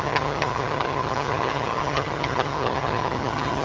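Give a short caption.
A 10.25 inch gauge miniature railway train running along its track, heard from on board a carriage: a steady rumble of wheels on rail with a continual patter of clicks.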